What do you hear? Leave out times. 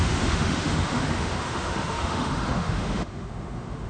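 Road and wind noise from a moving vehicle, heard from inside: a steady rushing noise over a low rumble.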